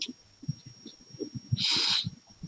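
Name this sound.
mouse click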